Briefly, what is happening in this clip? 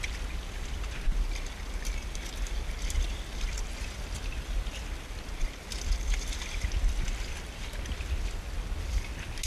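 Lake water lapping and trickling among shoreline rocks, under a low rumble.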